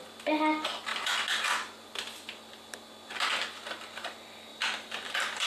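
Small cardboard toy box being opened by hand: irregular clicks and crinkles of card and packaging, in short clusters.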